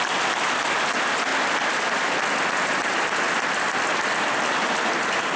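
Audience applauding steadily after the pipes stop.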